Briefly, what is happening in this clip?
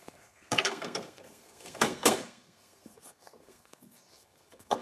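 Hammer blows on the bent aluminium edge of a Polaris RMK snowmobile's tunnel, knocking it straight so the bolt holes line up.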